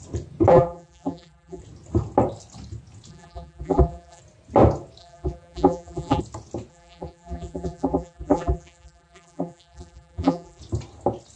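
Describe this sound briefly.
Wooden spoon stirring a wet minced-meat filling in a stainless steel bowl: a run of short, irregular wet clicks and knocks of the spoon against the bowl.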